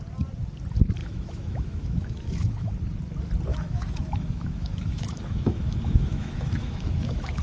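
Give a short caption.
Kayak paddling on calm water: a double-bladed paddle dipping and splashing at irregular intervals, with drips, over a low wind rumble on the microphone.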